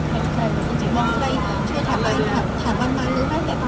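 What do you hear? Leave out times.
Steady engine hum of a moving road vehicle heard from inside it, with indistinct voices talking over it.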